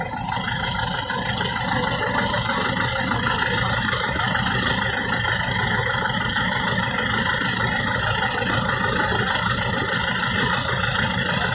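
A heavy engine idling steadily, with no change in pitch or level.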